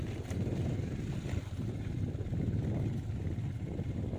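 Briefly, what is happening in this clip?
Steady low rumble of a running vehicle engine, mixed with wind buffeting the microphone.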